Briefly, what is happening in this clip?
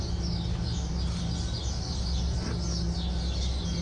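Many small birds chirping over a steady low hum.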